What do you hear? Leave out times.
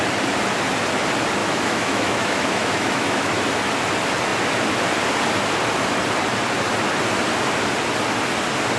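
Heavy rain falling hard, a steady even hiss.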